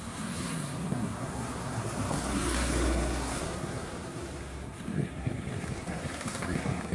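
Road traffic noise heard from a moving bicycle, with a truck's engine passing close and loudest about two and a half to three and a half seconds in. Short knocks follow toward the end.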